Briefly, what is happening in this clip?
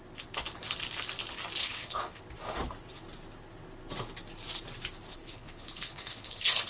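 Plastic shrink-wrap crinkling as it is pulled off a sealed trading card box.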